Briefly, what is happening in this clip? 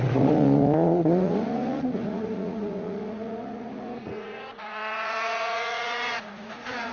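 Rally car engines at stage speed as cars pass one after another.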